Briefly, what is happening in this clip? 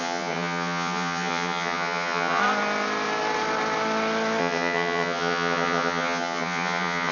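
Rally car engine heard from inside the cockpit under hard acceleration.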